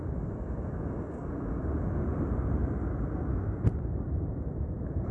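Steady rumble of wind buffeting the phone's microphone, mixed with surf breaking on the beach. A single sharp click about four seconds in.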